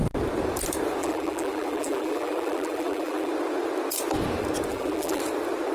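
A few light metallic clicks of a hand tool and small parts on a motorcycle's shift shaft and shifter pawl assembly: one about half a second in and a sharper pair near the middle, over low room noise.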